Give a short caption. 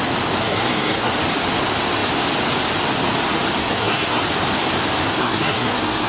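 Snowmelt water rushing and splashing white over boulders in a mountain stream, recorded close up: a steady, unbroken roar of water.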